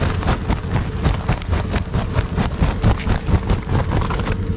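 A sack is shaken to empty live yellow catfish out of it. The fish tumble and flap out, their spines catching in the sack, in a dense run of irregular slaps and scrapes over a steady low hum.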